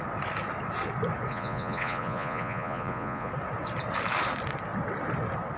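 Hands splashing in shallow river water at the bank, with one sharp loud splash about four seconds in. A bird gives a short rattling trill twice in the background.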